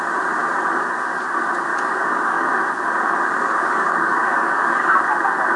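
Drake R-4C tube receiver's audio on lower sideband: steady static hiss of band noise as it is tuned down across the 40-meter band, with no station coming through clearly.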